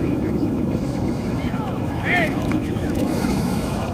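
Wind rumbling on the microphone across an open playing field, with faint distant voices and one short shout about two seconds in.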